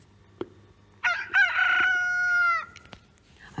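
A rooster-like crow: a few quick rising notes, then one long, high held note that sags slightly and cuts off, about a second and a half in all. A faint click comes just before it.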